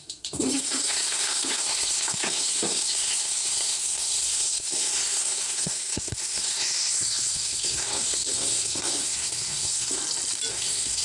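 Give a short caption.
Hot oil in a steel pot.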